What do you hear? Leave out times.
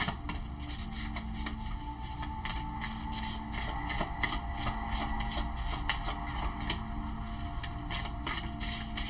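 A deck of tarot cards shuffled by hand.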